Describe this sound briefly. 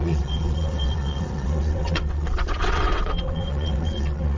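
A compact loader's engine runs steadily with a low rumble while its hydraulic auger attachment bores into soil.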